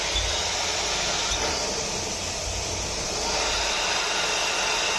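CNC mill spindle running steadily as a drill bores an oil channel into an aluminium engine case: an even hiss with a faint high whine over it.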